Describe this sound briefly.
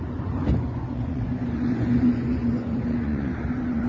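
Road traffic going by.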